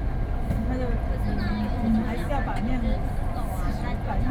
Tamsui Line, Taipei City, Taiwan - In the MRT